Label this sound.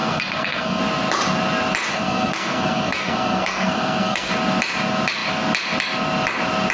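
forging hammer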